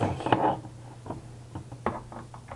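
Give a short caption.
Plastic action figures knocking and clattering on a tabletop.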